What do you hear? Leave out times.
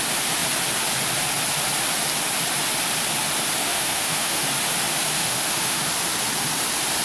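Waterfall water falling and splashing, a loud even rushing noise.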